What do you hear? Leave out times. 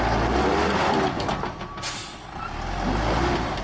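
Dump truck's diesel engine revving and straining, its pitch rising and falling, as the rear wheel spins in loose soil. A few short sharp clicks or hisses cut through.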